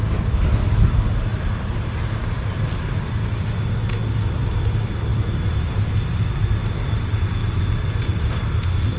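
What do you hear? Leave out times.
Outdoor ambience.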